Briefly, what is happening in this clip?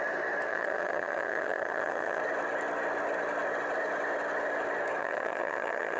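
G-scale model train running: a diesel locomotive pushing a rotary snowplough through snow, its motors and spinning rotor making a steady, unchanging mechanical drone.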